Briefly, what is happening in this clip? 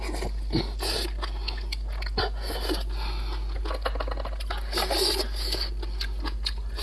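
Eating sounds from a person eating cooked oysters from the half shell: wet slurps, chewing and lip smacks.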